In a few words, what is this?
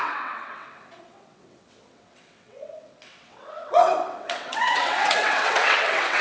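audience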